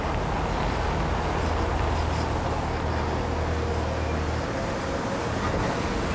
Berlin: Vermessungspunkt Maybachufer / Bürknerstraße - Klangvermessung Kreuzkölln ::: 23.01.2012 ::: 11:06